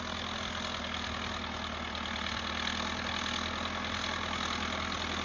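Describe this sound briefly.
Caterpillar D3K2 crawler bulldozer's diesel engine running steadily while pushing dirt.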